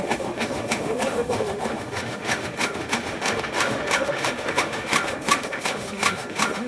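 Donkey-powered gear toka (chaff cutter) running: its gear drive and cutter make fast, even clattering clicks, about four or five a second.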